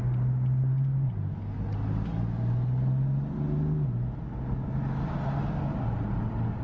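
BMW F80 M3's twin-turbo inline-six, heard from inside the cabin, accelerating through the gears. The engine note climbs, drops at a quick dual-clutch upshift about a second in, climbs again and drops at a second upshift about three and a half seconds in, then holds steady.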